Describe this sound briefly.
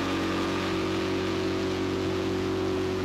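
Boat's outboard motor running steadily under way.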